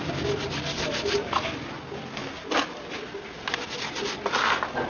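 Dry, powdery red dirt sifting and crumbling through fingers into a plastic tub: soft, gritty rustles, with a few louder pours about midway and near the end.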